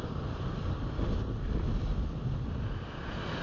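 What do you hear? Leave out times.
Motorcycle being ridden along a road: the engine runs under steady wind rush on an action camera's microphone.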